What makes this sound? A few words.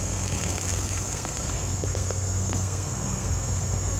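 insects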